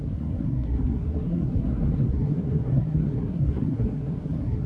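A low, steady rumble of engine noise with no distinct beat or rise and fall.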